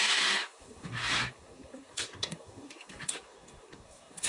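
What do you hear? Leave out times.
Small magnetic balls clicking irregularly as they are snapped onto a ball-built wheel by hand.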